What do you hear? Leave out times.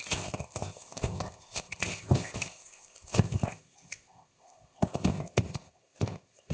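Close-miked chewing with irregular crisp crunches, as someone eats a meal of rice with crunchy krupuk crackers.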